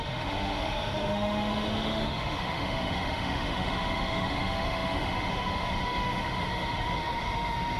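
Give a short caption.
Yamaha Tracer 900's 847 cc inline three-cylinder engine under way. Its revs rise several times, dropping back in between.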